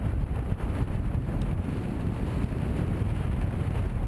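Wind buffeting the microphone in paraglider flight: a loud, steady low rumble of rushing air.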